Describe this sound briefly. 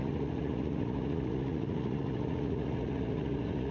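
Helicopter engine and rotor droning steadily overhead, as heard from a payload slung on a line beneath it, with a deep steady hum.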